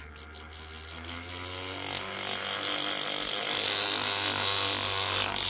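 Small battery motor of a handheld cordless paint shaker running with a steady low hum, as it mixes a bottle of copper paint whose pigment had settled to the bottom. A buzzing rattle builds up from about half a second in and grows louder toward the end.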